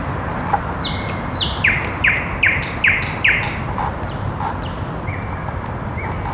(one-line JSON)
{"title": "night bird sounds in park, Helsinki", "date": "2011-06-12 00:40:00", "description": "recorded during the emporal soundings workshop, Helsinki", "latitude": "60.18", "longitude": "24.91", "timezone": "Europe/Helsinki"}